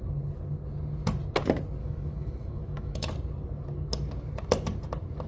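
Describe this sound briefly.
A string of sharp clicks and knocks, some in quick pairs, as a hand works a plug in a wall socket next to a light switch, over a steady low hum.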